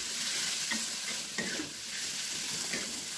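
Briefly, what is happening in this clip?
Sliced green tomatoes sizzling in hot oil in a wok while a metal spatula stirs them, scraping and knocking against the pan.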